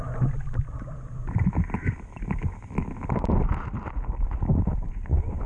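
Hands splashing and groping in shallow creek water with the camera dipping underwater: muffled sloshing and churning water, with irregular knocks as the stones on the gravel bed are moved.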